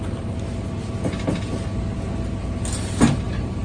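An old TV set's plastic cabinet being handled and shifted on a glass-topped table: a few light knocks, then one louder thump a little past three seconds in, over a steady low rumble.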